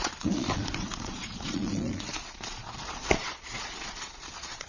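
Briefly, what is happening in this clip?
Paper and packaging crinkling and rustling in irregular crackles and taps as a printed card, a folded user manual and thin wrapping are handled and lifted out of a cardboard box.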